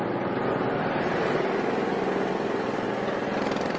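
Small petrol engine of an open-top ride car running under throttle: a steady engine roar that swells louder about a second in and stays up until near the end, heard under a roof.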